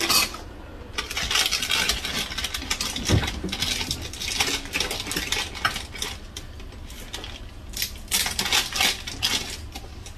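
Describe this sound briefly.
Small potatoes being handled and tipped out for rinsing: irregular light knocks and clicks, with bursts of rustling like a plastic bag, scattered throughout.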